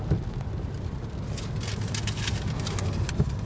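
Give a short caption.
Inside the cabin of a car driving on a wet road in heavy rain: a steady low rumble of engine and tyres.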